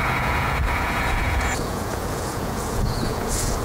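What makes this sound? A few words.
buzz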